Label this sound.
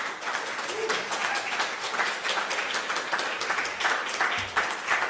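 applause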